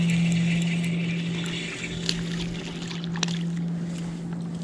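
Spinning fishing reel being cranked, its gears whirring and clicking for about the first two seconds, then a few scattered ticks, over a steady low hum.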